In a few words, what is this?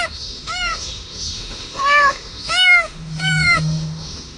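kitten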